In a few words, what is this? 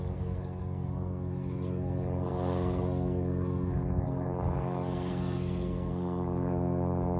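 crow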